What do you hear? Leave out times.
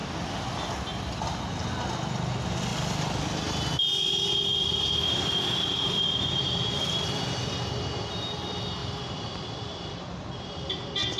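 Road traffic with motorcycles and other vehicles passing.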